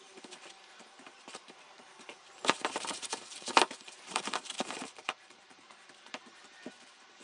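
Hands kneading flour-dusted doughnut dough in a container: irregular soft pats and clicks, busiest from about two and a half to four and a half seconds in.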